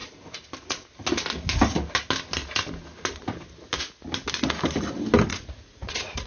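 Wooden spoon stirring sugar-coated popcorn in a stainless steel pot: irregular rustling and crunching of the popcorn, with quick clicks of the spoon against the pot.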